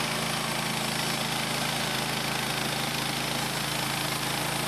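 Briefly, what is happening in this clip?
A few knocks and clatters.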